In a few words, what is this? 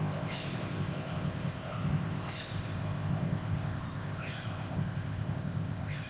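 animal call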